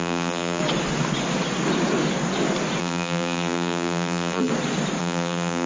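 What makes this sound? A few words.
bird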